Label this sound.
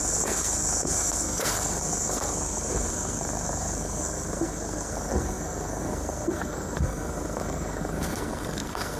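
cicada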